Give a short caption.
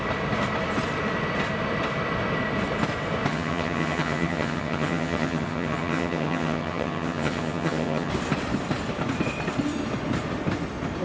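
SNCB class 18 Siemens electric locomotive with double-deck coaches passing.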